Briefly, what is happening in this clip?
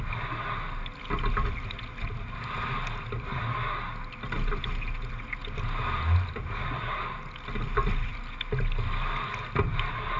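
Single racing scull being rowed at a low steady rate, about 17–18 strokes a minute: a regular swell of oar and water noise with each stroke over a steady wash of water along the hull.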